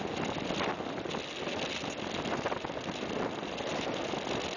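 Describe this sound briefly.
Wind rushing over a bike-mounted camera's microphone, mixed with tyre noise, as a mountain bike rolls along a tarmac road.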